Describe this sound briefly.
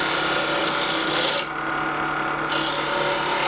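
Wood lathe spinning a black walnut blank while a handheld turning tool cuts it: a steady scraping hiss over the machine's hum, briefly broken several times as the tool comes off the wood.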